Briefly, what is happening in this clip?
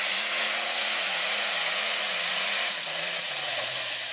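Diesel engine of an International Harvester pulling tractor running flat out under load against the sled.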